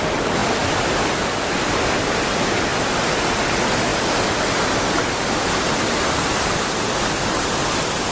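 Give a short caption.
A tall waterfall plunging into a pool: a steady rush of falling water that holds the same level throughout.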